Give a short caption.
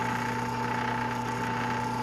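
Drill press motor running with a steady hum while its bit bores into wood.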